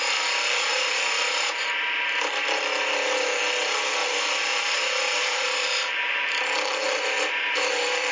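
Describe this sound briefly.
Wood lathe spinning a bocote pen blank.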